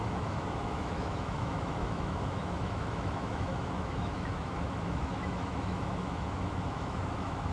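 Steady low rumble of distant engine traffic, even throughout with nothing sudden standing out.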